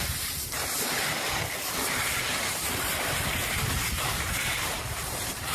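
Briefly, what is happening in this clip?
Wind blowing across the microphone: a steady rushing noise with uneven low gusts.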